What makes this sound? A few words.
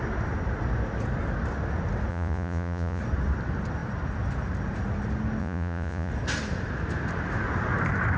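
traffic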